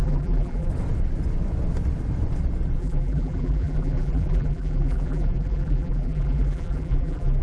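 Loud, steady low rumble heard inside the cabin of a Boeing 777 rolling out along the runway just after touchdown, with a faint whine over it.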